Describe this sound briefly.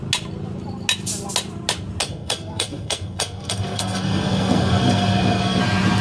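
Hammer tapping the pinion gear's bearing cage down into a Nissan truck differential carrier housing.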